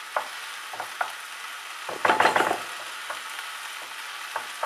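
Rice and onion sizzling in a frying pan over a gas flame while a spoon stirs it, scraping and clicking against the pan. A short cluster of louder knocks comes about two seconds in.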